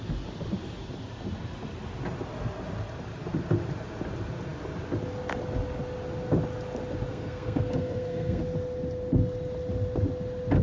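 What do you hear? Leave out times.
Automatic car wash heard from inside the car.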